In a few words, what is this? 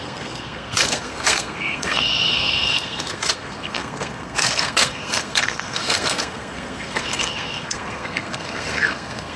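duck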